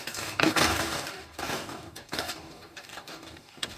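Wire cake cooling rack rattling against a plywood board as small carabiners clink on its corners while being clipped on. Irregular metal clatter and clicks, loudest about a second in, with a few sharp clicks near the end.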